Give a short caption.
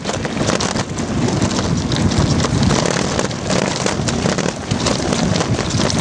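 Mountain bike riding fast down a rough dirt and stone trail: tyres crunching and pattering over loose stones.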